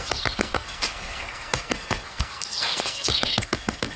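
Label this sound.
hand tamper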